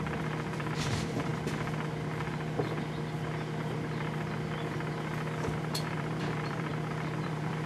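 Sharp Half-Pint microwave oven running with its door shut: a steady hum with a few faint ticks.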